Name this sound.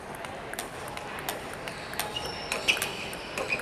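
table tennis ball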